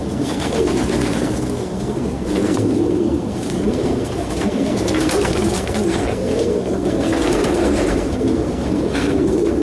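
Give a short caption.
Domestic pigeons cooing continuously in a low, wavering drone, with occasional short clicks and a few faint high chirps.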